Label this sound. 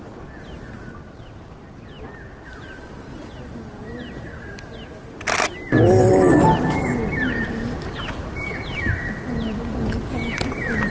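tiger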